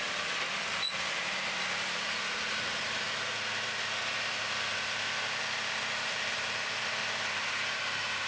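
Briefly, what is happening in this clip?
Case tractor engine running steadily under load while driving a Taarup trailed forage harvester, with the harvester's chopping and blowing making a dense steady rush over the engine note.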